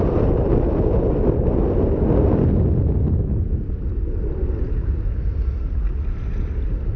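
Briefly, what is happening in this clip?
Wind buffeting the microphone over open water, with a jet airliner passing overhead.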